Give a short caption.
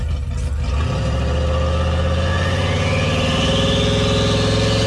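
Turbocharged SN95 Mustang's engine running with an uneven low rumble.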